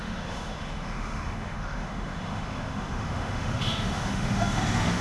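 A car engine idling: a steady low rumble.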